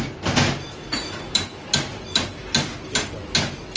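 Repeated sharp metal strikes at an even pace, about two and a half a second, each ringing briefly.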